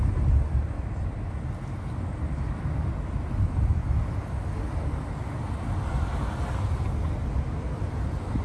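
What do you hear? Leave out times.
A car driving, heard from inside the cabin: a steady low rumble of road and engine noise.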